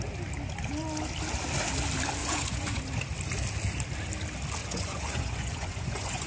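Small waves lapping and washing against granite shoreline rocks, with wind rumbling on the microphone.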